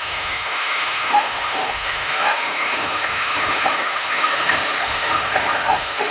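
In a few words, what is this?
frying onions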